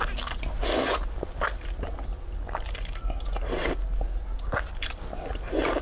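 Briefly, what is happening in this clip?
Eating sounds: a person chewing and biting whole boiled eggs from a bowl of hot-and-sour broth.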